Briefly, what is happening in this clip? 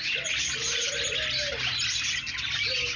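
A flock of budgerigars chattering and warbling together without pause, a dense mass of overlapping high chirps and squawks.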